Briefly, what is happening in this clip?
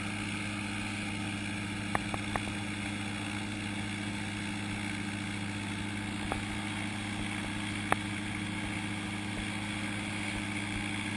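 Powered parachute engine idling: a steady, even low drone that holds one pitch.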